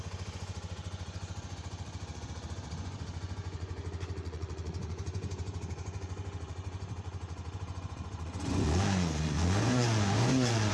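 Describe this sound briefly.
Romet ZXT 125 FI motorcycle's fuel-injected single-cylinder engine idling steadily.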